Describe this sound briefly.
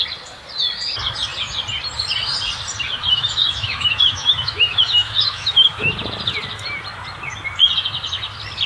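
Woodland birdsong: several songbirds singing and calling at once, an unbroken tangle of chirps, trills and short whistles, over a faint low rumble.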